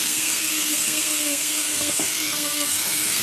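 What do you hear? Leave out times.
Angle grinder with an abrasive disc grinding a metal sleeve held in pliers: a couple of sharp clicks.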